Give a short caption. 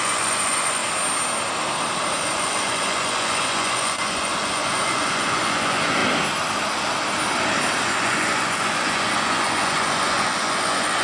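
Homebuilt gas turbine engine of a landspeed motorcycle running with a steady high whine.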